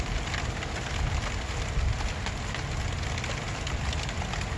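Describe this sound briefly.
Steady rain falling, with individual drops ticking sharply on plastic sheeting close to the microphone.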